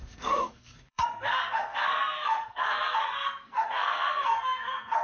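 A thump just after the start. Then a small white fluffy dog vocalizes in a series of drawn-out, howling calls, each about a second long.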